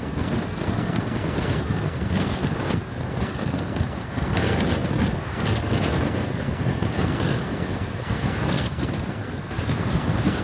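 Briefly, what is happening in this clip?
Steady rumble of a moving passenger train's coaches on the rails, mixed with wind buffeting the microphone at the open door.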